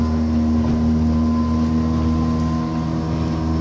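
A home-made houseboat's outboard motor running steadily with an even, unchanging hum, heard from inside the cabin. The sound cuts off abruptly just before the end.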